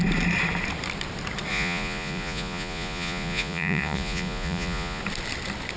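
Snowboard sliding and turning through snow, heard from the rider's helmet: a steady low rush with faint clicks, and a brief louder noise about four seconds in.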